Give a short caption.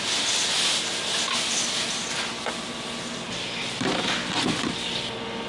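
Food-prep handling sounds on a plastic cutting board: a couple of light clicks.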